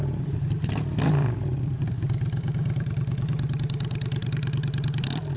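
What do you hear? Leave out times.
Custom V-twin bobber motorcycle pulling away hard, its engine revving up and falling back again and again.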